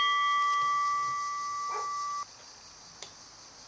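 Steel transmission part struck by a hand tool: a sharp clank, then a clear bell-like metallic ring that lasts about two and a half seconds and is stopped short. A light tick of tools on metal follows.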